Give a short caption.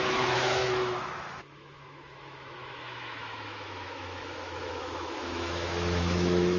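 Mazda MX-5 roadster driving past, its engine and road noise swelling as it nears.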